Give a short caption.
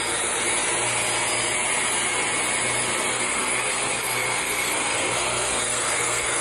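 Shark upright vacuum cleaner running steadily as it is pushed over thick carpet, its motor noise swelling and easing slightly with the strokes.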